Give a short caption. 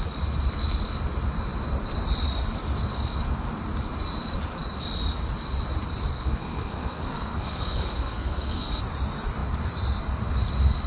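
Steady insect chorus of crickets, a continuous high shrill.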